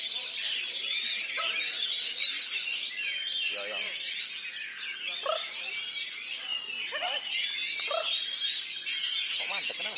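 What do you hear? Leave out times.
Caged oriental magpie-robins (kacer) singing at the same time, a dense chorus of overlapping whistled phrases that never lets up. People's voices murmur underneath.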